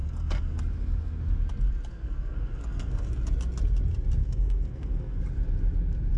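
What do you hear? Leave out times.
Steady road and engine rumble heard inside a moving car's cabin.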